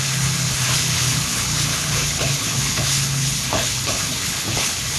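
Shredded beetroot and chopped onion sizzling in a hot pan while a wooden spatula stirs them, with a few sharp knocks of the spatula against the pan in the second half.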